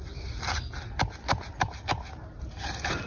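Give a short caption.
Pestle pounding guava leaves in a wooden mortar, bruising them rather than grinding them fine.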